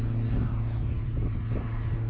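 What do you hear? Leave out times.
A propeller plane droning steadily overhead.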